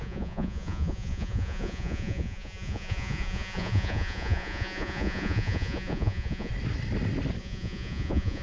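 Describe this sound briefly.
Mountain bike being ridden on a trail: heavy wind buffeting the microphone, with many small knocks and rattles from the bike over rough ground and a higher hiss that comes and goes.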